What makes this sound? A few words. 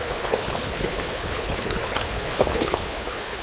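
river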